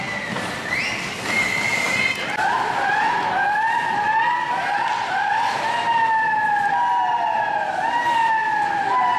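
Spectators cheering in an ice rink: several high, overlapping wailing tones, each sliding downward like a siren, from about a second in.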